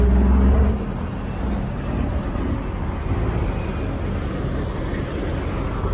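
A big-rig truck's diesel engine running close by, a deep low hum that drops away about half a second in, leaving a steady low rumble.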